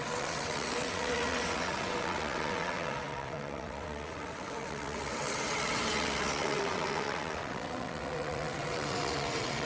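The triple-turbo Hino 7.7-litre inline-six diesel of a custom tracked rice harvester running steadily under way as the machine drives across the field. The engine's drone carries a steady whine, dips slightly a few seconds in and then swells again.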